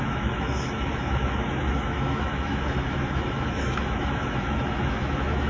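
Steady low hum with a faint hiss, room noise like a running fan or ventilation.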